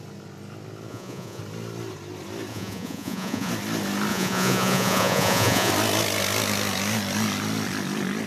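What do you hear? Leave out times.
Off-road quad (ATV) engines revving as they come up the trail.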